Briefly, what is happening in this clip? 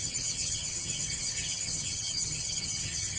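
Steady chirring chorus of night insects, several high-pitched voices at once with a fine pulsing rhythm.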